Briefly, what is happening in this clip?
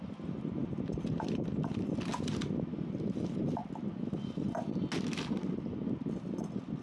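A kitchen knife cutting into a whole roast duck over a ceramic plate while the leg is torn away, with a steady crackle and rustle of skin and meat and scattered sharp clicks and clinks of the blade.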